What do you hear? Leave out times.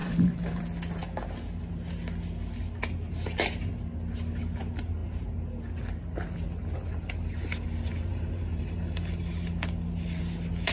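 Scattered knocks and clatter from wooden door panels and tools being handled in the back of a van.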